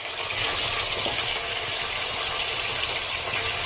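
Raw mutton pieces sizzling in hot oil, a steady even hiss.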